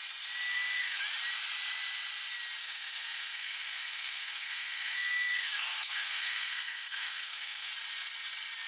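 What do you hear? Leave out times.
Circular saw cutting a spinning wooden blank on a drill-driven lathe. Its whine drops in pitch and recovers several times as the blade bites into the wood.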